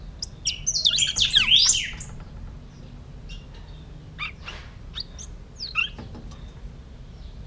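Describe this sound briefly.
Caged picahueso (southern yellow grosbeak) singing.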